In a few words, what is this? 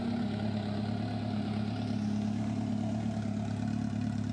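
motorcycle engine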